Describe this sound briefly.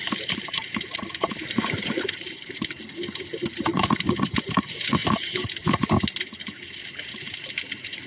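Scuba diver breathing through a regulator underwater: a hiss with each inhalation.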